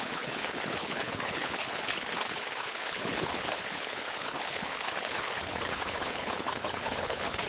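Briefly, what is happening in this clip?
Heavy rain falling steadily, with wind blowing.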